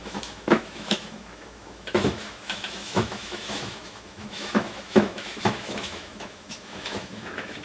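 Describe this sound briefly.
Cardboard shipping case being cut open and its shrink-wrapped boxes taken out and set down: irregular scrapes, rustles, clicks and a few dull thumps.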